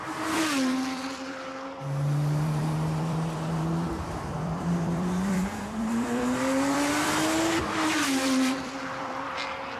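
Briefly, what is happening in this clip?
BMW 1 Series M Coupé's twin-turbo 3.0-litre straight-six, breathing through an Akrapovič Evolution exhaust and downpipes, driven hard on a track.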